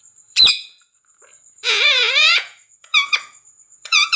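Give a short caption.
Rose-ringed parakeets calling in repeated harsh bursts of squawks and chatter.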